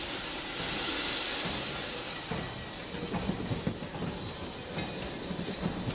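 Train running on rails: a steady rushing hiss, then from about halfway an irregular clatter of the wheels over the track.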